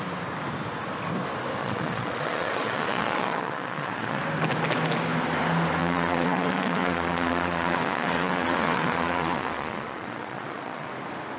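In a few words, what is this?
traffic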